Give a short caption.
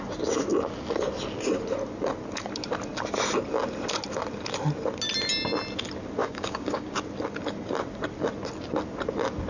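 Close-miked eating sounds of mutton curry and rice eaten by hand: wet chewing and lip smacks, with fingers tearing meat from a mutton leg bone and squishing through rice. Many short sharp clicks and smacks come in quick irregular succession.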